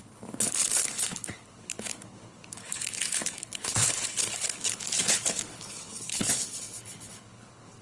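Plastic shrink-wrap on packs of firecrackers crinkling and rustling as they are handled, in an irregular string of crackles that stops about seven seconds in.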